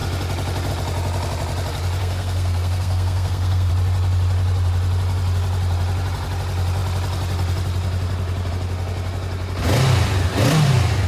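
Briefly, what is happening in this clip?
Honda CMX500 Rebel's 500cc parallel-twin engine idling steadily.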